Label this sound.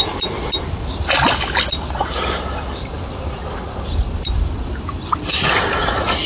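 fish splashing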